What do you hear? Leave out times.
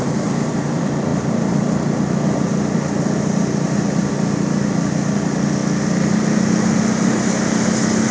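Mud boat's motor running with a steady drone while the boat moves.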